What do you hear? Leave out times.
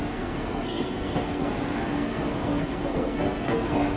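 Electric local train running along the track at speed, heard from the open doorway of a coach: a steady rumble of wheels on rails with a steady hum running through it.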